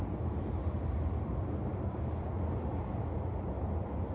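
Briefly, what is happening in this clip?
Interior of an MTR Metro-Cammell M-Train carriage running through a tunnel: a steady, loud rumble of wheels on rail and running gear.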